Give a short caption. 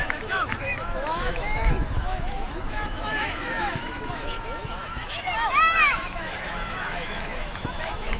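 Voices of spectators and players calling and shouting across an outdoor youth soccer field.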